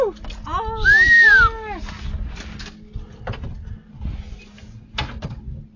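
Two drawn-out excited vocal exclamations, high and rising then falling in pitch, as a catfish is lifted aboard in a landing net, followed by scattered knocks and rattles of gear on the boat, over a faint steady low hum.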